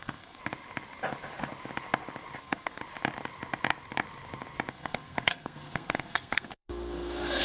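Wooden-wick candle burning with a quiet, irregular crackle of small clicks, which stops about six and a half seconds in.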